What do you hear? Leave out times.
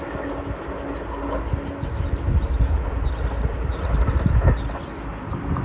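Small birds chirping over a low outdoor rumble.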